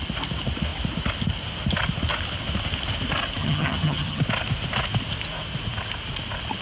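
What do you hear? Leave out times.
Horse's hoofbeats cantering on sand footing.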